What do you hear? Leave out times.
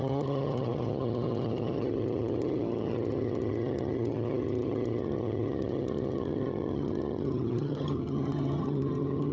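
Stunt motorcycle's engine running under constant throttle work, revving up and down again and again.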